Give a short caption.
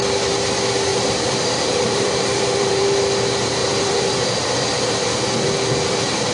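Motor oil being pumped from a drum through a hand-held dispensing gun into the engine: a steady mechanical hum and hiss with a faint wavering whine.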